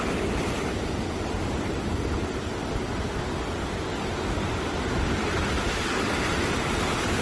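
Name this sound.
ocean waves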